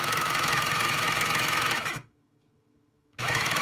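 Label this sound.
coffee grinder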